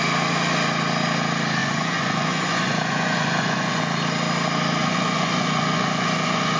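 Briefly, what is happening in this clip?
Vermeer SC30TX tracked stump grinder running steadily at working speed, its toothed cutter wheel grinding into a tree stump.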